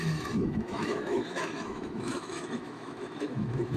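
Countertop blender running on a jar of chopped produce and water, the mix churning with uneven scraping and knocking.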